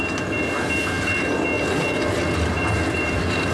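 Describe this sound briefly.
CN double-stack intermodal freight train rolling slowly past as it gets under way after a stop.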